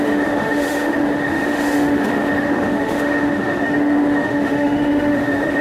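Hurtigruten coastal ship's engines and ventilation machinery running steadily: a continuous drone with a held low tone and a thinner whine above it.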